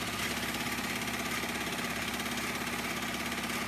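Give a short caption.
High-speed computerized aari (chain-stitch) embroidery machine running steadily at about 1200 rpm, its needle head stitching zari thread into net fabric: a constant mechanical hum with a steady whine.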